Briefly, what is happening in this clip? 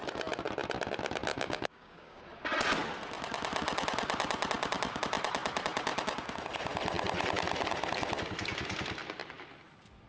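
Bell AH-1Z Viper attack helicopter in flight with rapid, dense pulsing of rotor chop and gunfire. A falling sweep in pitch as it passes, a brief dip.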